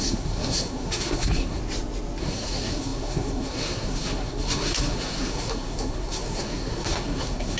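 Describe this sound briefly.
A stack of baseball trading cards being flipped and slid through the hands, with light card clicks and snaps throughout.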